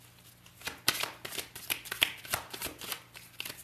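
Oracle cards being shuffled by hand, a quick irregular run of light card clicks and slaps starting about a second in and stopping just before the end.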